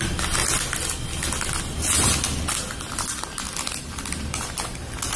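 Butter paper crinkling as it is wrapped and folded by hand around a chapati roll: a run of irregular soft crackles.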